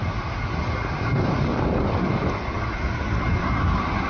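Jet engines of a twin-engine airliner on final approach, a steady rumble with a faint high whine.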